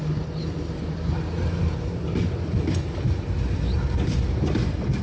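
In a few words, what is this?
tram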